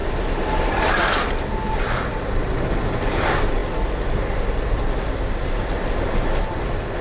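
Steady road and engine rumble heard inside a moving taxi, with other vehicles whooshing past a few times, the loudest about three and a half seconds in.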